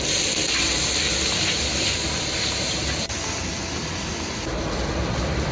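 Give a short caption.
Stir-frying mie Aceh in a large wok over a wok burner: a steady low burner rumble under constant sizzling, with a few scrapes of the metal spatula on the wok.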